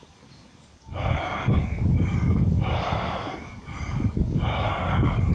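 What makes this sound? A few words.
breathing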